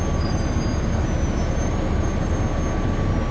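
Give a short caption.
Inside a 1996 Nova Bus RTS transit bus, its Cummins C8.3 six-cylinder diesel engine and ZF Ecomat automatic transmission running.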